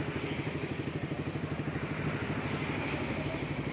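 Yamaha R15's single-cylinder four-stroke engine idling through a stainless racing silencer, with steady, even exhaust pulses, left running while a dB killer is fitted into the silencer outlet.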